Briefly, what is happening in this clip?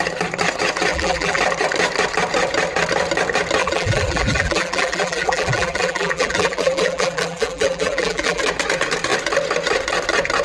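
Cream being whipped by hand with a wire balloon whisk in a plastic bowl: fast, even strokes of the whisk clicking and swishing against the bowl, beating the cream thick.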